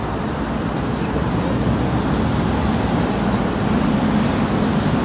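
Steady outdoor background noise with wind rumble on the microphone, and a short run of faint high chirps about three and a half seconds in.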